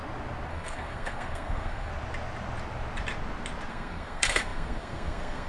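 Small plastic clicks and taps from handling an HEI distributor and its cap, a few light ones then a sharper click about four and a half seconds in.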